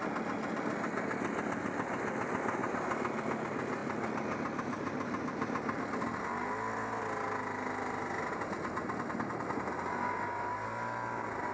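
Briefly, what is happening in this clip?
A 1969 Polaris Mustang snowmobile's JLO 372 two-stroke engine runs steadily.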